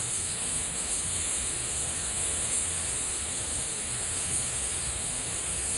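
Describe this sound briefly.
Gravity-feed paint spray gun hissing steadily as it sprays metallic paint at a lowered air pressure of about half a bar.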